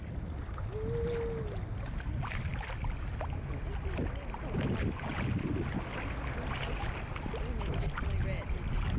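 Wind noise on the microphone over sea water lapping and splashing against an inflatable tube, with a few short splashes scattered through.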